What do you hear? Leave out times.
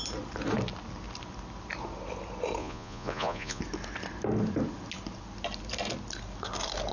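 Close-up mouth sounds of chewing a crispy fried pastry: wet chewing with scattered sharp crunches.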